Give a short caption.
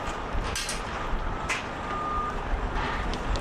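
Heavy trucks' diesel engines running in an equipment yard.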